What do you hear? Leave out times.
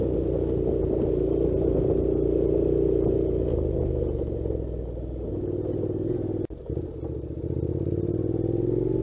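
Honda NC700 motorcycle's parallel-twin engine running steadily under load.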